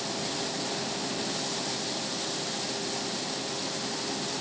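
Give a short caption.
Tractor-driven rice thresher running steadily while straw is fed into it: a loud mechanical whir and hum over a hissing rush of threshed straw.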